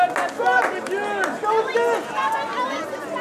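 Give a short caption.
Small crowd of spectators cheering and shouting after a goal in an Australian rules football match, with a burst of clapping.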